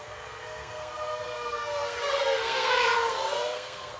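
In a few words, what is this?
drone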